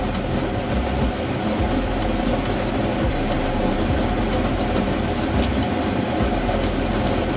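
Steady machine hum with a few faint light clicks.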